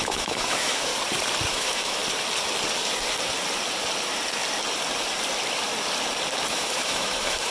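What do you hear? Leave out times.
Steady rush of a shallow river running over stones.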